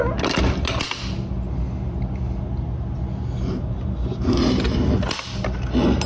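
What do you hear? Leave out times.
Scattered metallic clicks and knocks from fingers working the clamp latch and lid of a sealed steel surplus ammunition can, trying to get it open.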